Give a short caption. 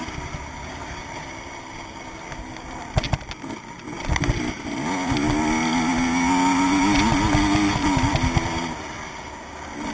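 Vintage motocross motorcycle's engine, recorded on board, revving hard in spells and easing off between them as the bike is ridden round the track.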